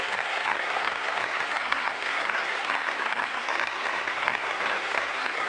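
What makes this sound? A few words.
applause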